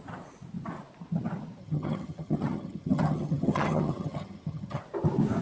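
A horse's hoofbeats on soft sand arena footing, a run of muffled thuds that grow louder as it comes closer.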